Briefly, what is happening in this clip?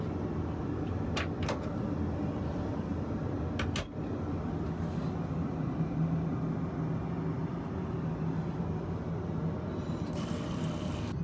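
Steady low rumble of an airliner cabin in flight, with a few sharp clicks.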